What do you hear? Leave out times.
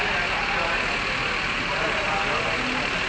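Bus engine idling amid indistinct background voices.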